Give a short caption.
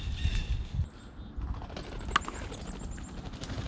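Footsteps crunching through dry grass and brush.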